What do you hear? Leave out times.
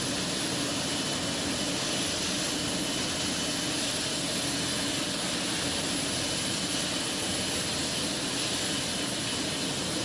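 Helicopter running on the ground with its rotors turning.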